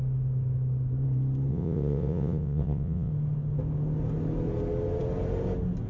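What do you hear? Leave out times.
Renault Megane RS's turbocharged four-cylinder engine through an Akrapovic exhaust, driving under load.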